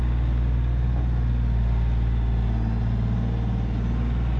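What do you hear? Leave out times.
Kioti CK3510 compact tractor's diesel engine running steadily during front-loader work.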